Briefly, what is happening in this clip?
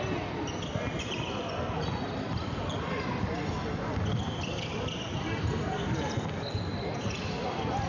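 Basketball game sound in a gym: a ball being dribbled on a hardwood court under the voices of players and spectators.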